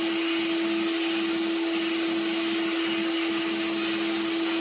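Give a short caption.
Paint spray gun hissing as paint is sprayed onto a small toy fire hydrant, over a steady machine hum.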